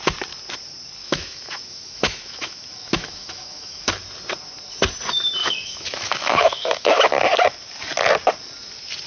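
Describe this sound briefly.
Forest ambience with a steady high insect drone, broken by many sharp clicks and knocks.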